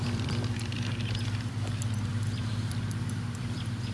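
A steady low hum, like a machine running, with faint scattered ticks and rustles over it.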